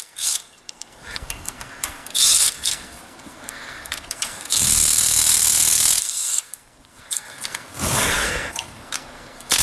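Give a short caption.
Cordless electric ratchet running in bursts, backing bolts out of a Toyota 2JZ engine.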